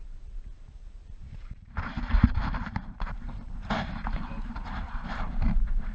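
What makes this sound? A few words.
water splashing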